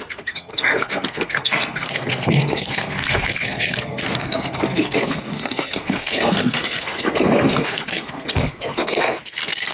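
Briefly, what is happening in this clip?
Small plastic food packets being torn open and crinkled, in irregular crackly bursts, along with noodles being slurped and eaten from a bowl.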